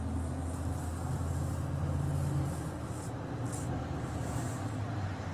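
Steady low background rumble, with a few soft faint swishes in the second half as a silk scarf is pulled out and waved.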